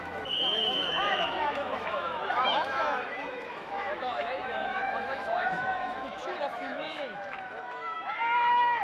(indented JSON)
{
  "title": "Mont-Saint-Guibert, Belgique - Soapbox race",
  "date": "2015-09-13 15:00:00",
  "description": "A soapbox race in Mont-St-Guibert. A very strange gravity racer is driving. There's green smoke everywhere behind him.",
  "latitude": "50.64",
  "longitude": "4.61",
  "altitude": "89",
  "timezone": "Europe/Brussels"
}